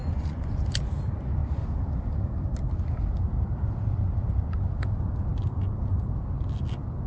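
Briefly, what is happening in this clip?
Steady low rumble of wind buffeting the microphone on open water.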